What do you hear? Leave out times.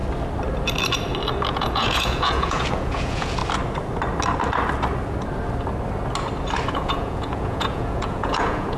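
Small metal parts clicking and clinking as connecting plates are fitted and screwed onto the edges of LED display panel cabinets: irregular clicks and short rattles.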